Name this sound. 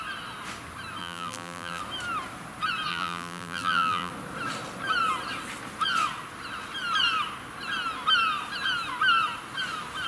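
bird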